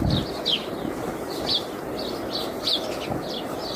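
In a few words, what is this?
birds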